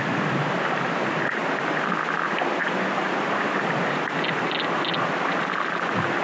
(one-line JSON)
{"title": "Cadder Wharf, UK - The Forth & Clyde Canal 005: Beneath a Kingfisher", "date": "2020-06-07 21:18:00", "description": "Recorded with a pair of Aquarian Audio H2a hydrophones and a Sound Devices MixPre-3.", "latitude": "55.92", "longitude": "-4.22", "altitude": "53", "timezone": "Europe/London"}